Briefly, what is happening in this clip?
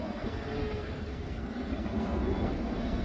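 Alstom Citadis X05 low-floor electric tram approaching and passing close by.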